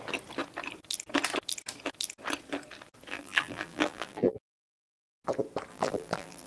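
Close-miked eating sounds of biting and chewing soft flatbread, with wet, crackly mouth noises. After a short silence about four seconds in, a second run of wet mouth sounds begins: sips through a straw.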